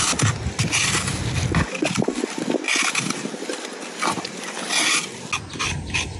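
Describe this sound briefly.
Soft coconut flesh being scraped out of the husk with a hand scraper: a series of uneven rasping strokes with short pauses and a few sharp clicks.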